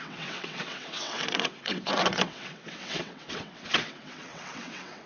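Cloth shop rag rustling and rubbing as it wipes around a freshly refitted fuel filter/water separator bowl, in uneven strokes, with a short sharp click about four seconds in.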